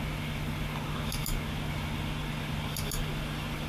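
Two faint computer mouse clicks, each a quick press-and-release pair, about a second and a half apart, over a faint steady low hum.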